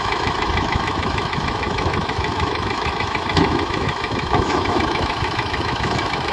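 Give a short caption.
Farm tractor engine running steadily at low speed as the tractor is driven down off a trailer.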